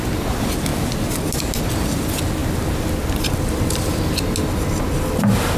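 Metal knitting needles clicking softly now and then, followed by a single dull thump about five seconds in.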